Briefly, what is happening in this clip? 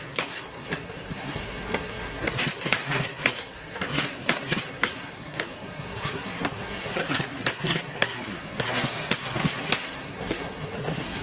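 Heavyweight passenger coaches rolling past, their steel wheels clicking irregularly over rail joints over a steady rumble.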